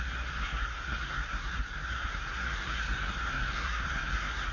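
Wind rushing and buffeting over the microphone on a motorcycle at highway speed, with the bike's engine and road noise underneath; steady throughout.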